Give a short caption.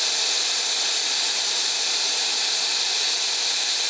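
Longevity ForceCut 62i 60-amp plasma cutter cutting slowly through a 1¼-inch-thick metal bar. After a short steady tone.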